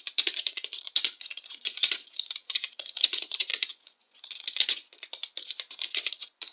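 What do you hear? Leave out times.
Fast touch-typing on a full-size wired computer keyboard at about 45 words a minute: runs of rapid key clicks broken by brief pauses.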